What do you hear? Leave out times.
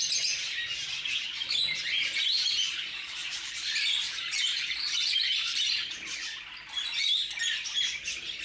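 A crowd of caged budgerigars chattering and warbling nonstop, many high chirps overlapping with no break.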